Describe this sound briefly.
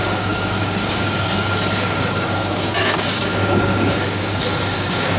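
Automatic pneumatic screw-driving machine running.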